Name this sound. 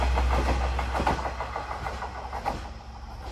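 diesel railcar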